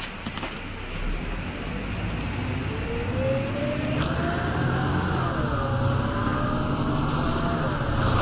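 Mercedes-Benz Citaro city bus's diesel engine pulling under load with a steady low drone. A transmission whine climbs in pitch and drops back twice as the gearbox shifts up, while the sound slowly grows louder. A few clicks come near the start.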